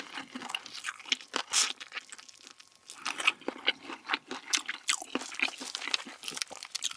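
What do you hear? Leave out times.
Close-miked eating sounds: crab in its shell being bitten, crunched and chewed, with many irregular crackles and clicks.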